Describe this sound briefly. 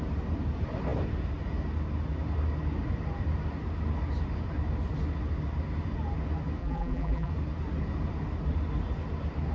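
Running noise inside a JR West 225 series 100-subseries motor car at steady speed. A continuous low rumble of wheels and bogies on the rails carries a faint steady whine from the Toshiba IGBT VVVF inverter drive and its traction motors.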